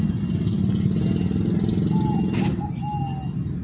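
A steady low engine rumble that eases off a little under three seconds in. Partway through, a bird calls a few short notes and there is one sharp click.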